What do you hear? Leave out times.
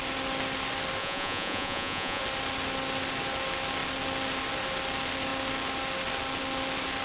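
Steady electrical hiss and hum with several fixed whining tones.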